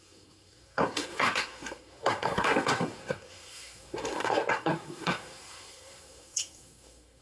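Tableware and containers being handled on a countertop: a spoon, a cup and saucer, a plastic lid and a glass coffee jar clink and rattle in three short bursts, followed by a single click.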